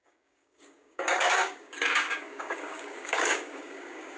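After about a second and a half of silence, hard plastic copier cover panels clatter and knock several times as they are handled and fitted back onto the machine.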